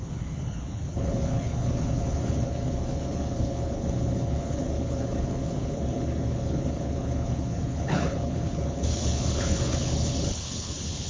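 Steady low rumble of outdoor background noise. A steady mid-pitched hum comes in about half a second in and cuts off abruptly near the end, over a faint high hiss, with one brief click just past the middle.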